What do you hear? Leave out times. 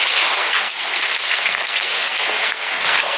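Steady rain falling on roofs and paving, with many scattered drop hits.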